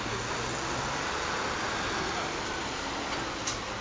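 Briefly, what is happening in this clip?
Busy city street traffic: a steady wash of car and engine noise from vehicles passing through an intersection.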